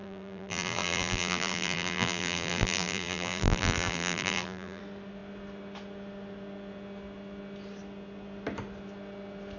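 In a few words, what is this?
welder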